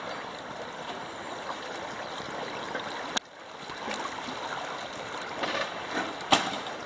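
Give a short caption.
Flowing river water: a steady rush and babble of the current.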